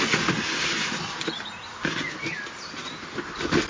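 Cardboard model-railway track box being picked up and handled: rustling and scraping, with a knock about two seconds in and a louder one near the end.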